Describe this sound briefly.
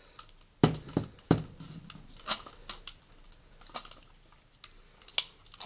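Plastic housing and circuit board of a disassembled Dyson V8 motor unit being handled: scattered clicks, taps and light scraping.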